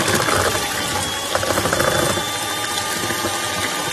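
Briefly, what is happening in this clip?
Electric hand mixer running steadily, its beaters whisking eggs and butter in a stainless steel bowl into cake batter.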